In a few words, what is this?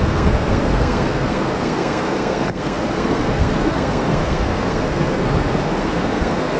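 river rapids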